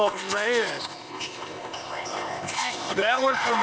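Basketball bouncing on a hardwood gym floor during play, short sharp knocks, mixed with shouting voices from players and spectators.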